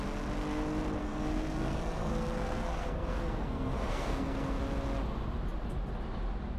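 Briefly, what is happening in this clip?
A 2023 BMW M2's twin-turbo inline-six, heard inside the cabin while lapping a race track. The revs climb and fall again and again with acceleration, braking and gear changes, over steady tyre and road rumble.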